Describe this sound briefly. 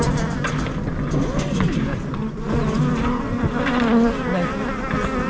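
Insects buzzing close by with a wavering drone, over scattered light clicks and taps.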